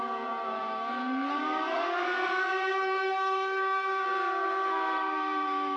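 Warning siren wailing, several tones sounding together. They slide down, rise again about half a second in, then hold steady.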